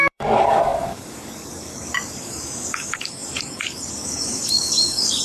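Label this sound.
sound effect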